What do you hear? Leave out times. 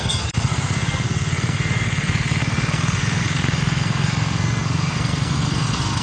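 Steady road traffic, motorbike and car engines running past.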